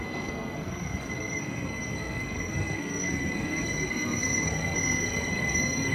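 SOB Traverso Stadler Flirt electric multiple unit pulling slowly into the station, a low rumble growing gradually louder as it approaches. A steady high whine runs through it.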